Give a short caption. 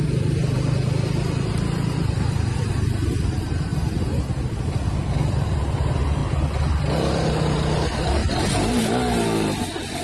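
Suzuki Raider R150's single-cylinder four-stroke engine accelerating through the gears.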